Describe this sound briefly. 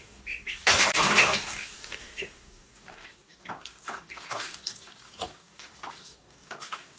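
Shallow bathtub water splashing as ducklings swim and paddle.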